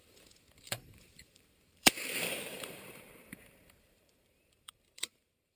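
A single shotgun shot fired at a flying pheasant about one and a half seconds in, very loud and close, its report trailing off over the next second or so. A fainter sharp crack comes about a second before it.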